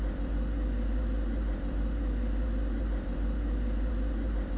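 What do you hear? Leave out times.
A steady electrical hum with a few constant low tones under an even hiss, unchanging throughout, with no taps or other events.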